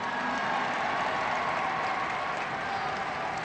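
Large outdoor crowd applauding steadily.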